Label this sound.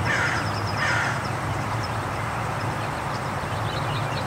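crow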